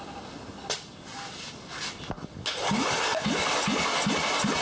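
A 1.8-litre turbo four-cylinder Audi CDHA engine, plugs out and a compression gauge fitted, is cranked over. The cranking starts a little past halfway, with an even beat of about two and a half pulses a second as each piston comes up on compression. Two sharp clicks come before it. This is the compression test of cylinder one, which reads 14.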